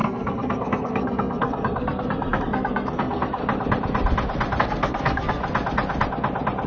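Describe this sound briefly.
Tractor engine idling steadily.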